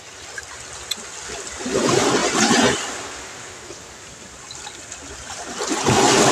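Sea waves washing onto the shore: two surges of surf about four seconds apart, each swelling and fading over about a second.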